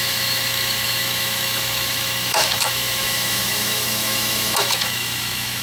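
Opened General Electric VG-7910 VHS recorder running as it tries to play a loaded tape, with a steady hum from its motors. Two sharp mechanical clicks come about two seconds apart, each followed by a couple of smaller clicks, from the tape mechanism.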